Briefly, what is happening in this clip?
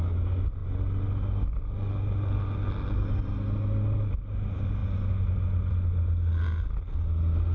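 Vehicle engine running steadily under way, with road and wind noise.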